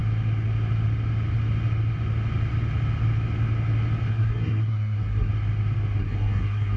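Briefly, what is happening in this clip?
Tecnam P92 light aircraft's piston engine and propeller running steadily in flight, a loud, even drone heard inside the cockpit.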